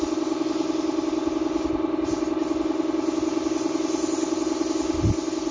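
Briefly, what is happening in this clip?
Air compressor running with a steady hum, while a paint spray gun hisses in spurts, cutting off and starting again several times as its trigger is released and pulled.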